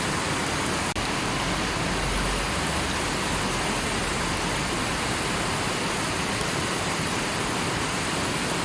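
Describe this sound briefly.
River water rushing over rocks and shallow rapids: a steady, even rush of flowing water that doesn't change.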